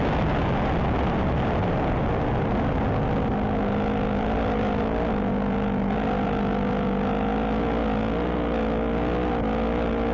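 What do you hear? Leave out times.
Honda CRF150 dirt bike's four-stroke single-cylinder engine running hard, heard close up from the bike with wind rush on the microphone. Its pitch rises and falls repeatedly as the throttle is worked.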